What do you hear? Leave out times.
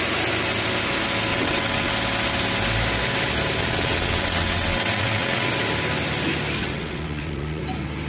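Diesel engines of a transit concrete mixer truck and a Putzmeister trailer concrete pump running steadily, with a high hiss over the engine hum.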